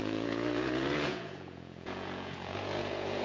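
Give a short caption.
X Pro Templar 250's air-cooled single-cylinder four-stroke engine under way on a dirt trail, revving up and down with the throttle.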